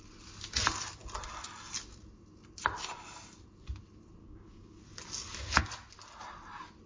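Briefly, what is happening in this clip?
Dry onion skin being torn and peeled off by hand, papery tearing and crinkling.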